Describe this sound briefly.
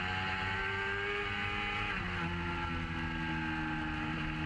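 Suzuki GSX-R600 K4 inline-four engine with an aftermarket Werx exhaust, heard from an onboard camera.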